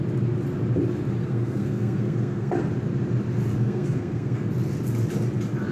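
A steady low mechanical hum, with a light click about two and a half seconds in and a sharper click near the end.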